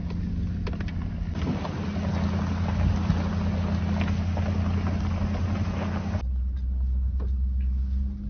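Pickup truck's engine running steadily under load in four-wheel-drive low, climbing a slick, steep muddy hill, with scattered knocks and rattles from the truck on the rough track. About six and a half seconds in, the engine note changes abruptly to a lower one.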